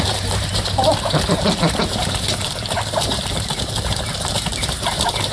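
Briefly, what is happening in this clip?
A flock of chickens and ducks pecking wheat grain off the ground: many quick pecking taps, with soft clucks now and then.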